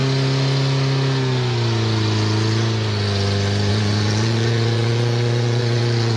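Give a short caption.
Toyota rock buggy's engine revving hard.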